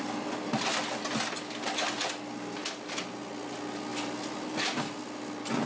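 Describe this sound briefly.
Kobelco SK30SR mini excavator's diesel engine running steadily while its mini crusher attachment breaks a concrete wall, with a handful of sharp cracks and crunches of concrete scattered through.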